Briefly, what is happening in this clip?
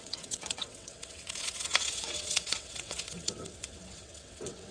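Pancake batter and bacon sizzling in cast-iron skillets on a Coleman camp stove.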